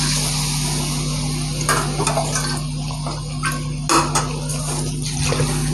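Water poured from a jug into a steel karahi of fried potatoes and spiced masala, running and splashing with a steady hiss. A few sharp clinks come about one and a half to two and a half seconds in, and the loudest clink about three and a half seconds in.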